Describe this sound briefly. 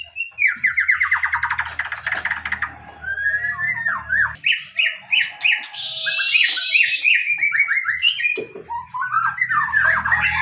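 A caged songbird singing: a varied string of short whistled phrases and chirps, broken by fast rattling trills.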